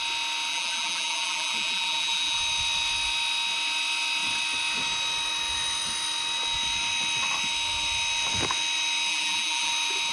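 Daiwa MJ500 electric fishing reel's motor winding in line with a steady high whine, hauling up a hooked fish.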